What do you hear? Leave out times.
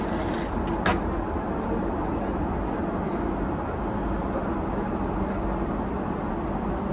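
Steady drone of a Boeing 777-300ER cabin in flight, engine and airflow noise at an even level.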